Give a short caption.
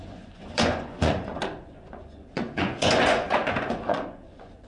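Table football in play: the ball being struck by the plastic player figures and the rods clacking and knocking against the table, in irregular sharp knocks, several of them loud.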